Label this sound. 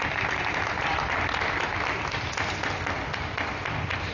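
applause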